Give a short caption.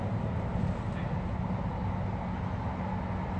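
Tyne and Wear Metrocar running along the line, heard from inside the car: a steady rumble of wheels on rail and running gear.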